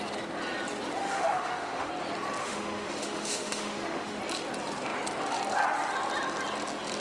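Indistinct voices and a steady hum echoing in a large indoor hall.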